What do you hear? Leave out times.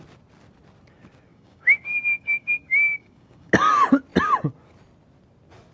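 A man whistles a few short notes on almost one high pitch.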